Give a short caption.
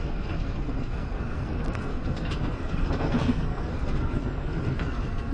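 Running noise of an electric train heard from inside the car.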